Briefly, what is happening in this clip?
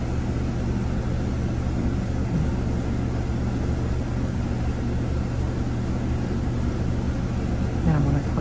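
A steady low mechanical hum, like a room fan or air conditioner, with a faint click or two from small jewelry pliers working wire loops.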